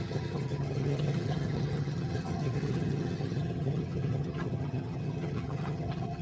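Car engine running at idle close by: a steady low hum that grows stronger about a second in.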